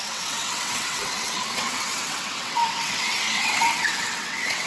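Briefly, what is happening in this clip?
4WD RC buggies racing, giving a steady hiss of motors and tyres. Five short beeps at one pitch spread through it: the lap-timing system marking cars as they cross the timing loop.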